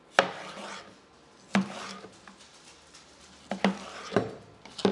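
Chef's knife slicing red bell pepper into thin strips on a plastic cutting board: about five separate knocks of the blade meeting the board, roughly a second or so apart.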